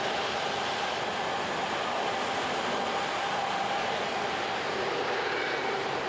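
Airbus A330 jet engines running at low taxi power as the airliner rolls slowly: a steady rush with a held whine that fades toward the end.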